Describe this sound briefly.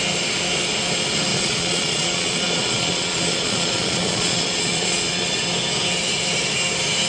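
Artificial rice extruder production line running: steady machinery noise, an even hiss with a low hum underneath.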